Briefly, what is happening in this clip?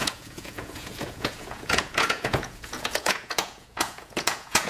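Hands working the air box assembly, with its hoses and sensor connectors, loose in a car's engine bay: a run of irregular plastic clicks, knocks and crinkling.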